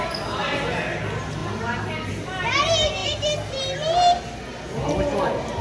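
Children's and adults' voices talking and calling in a large, echoing hall, with two high-pitched children's shouts about halfway through.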